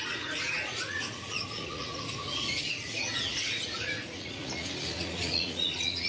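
Many caged canaries chirping and calling at once: a dense, unbroken tangle of short, high chirps and trills, over a low steady hum.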